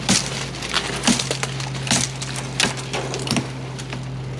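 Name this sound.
machete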